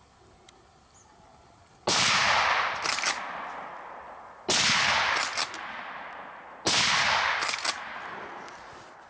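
Three hunting rifle shots about two and a half seconds apart, each followed by a long echo dying away, with a quick double click about a second after each shot as the bolt is worked for the next round.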